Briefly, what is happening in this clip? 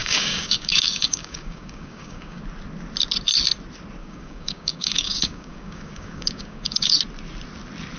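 Reloading a Henry H001 lever-action .22's tube magazine: scattered sharp metallic clicks and clinks of the inner magazine tube and of .22 rimfire cartridges being dropped one at a time into the loading port, with rustling of dry leaves and clothing between them.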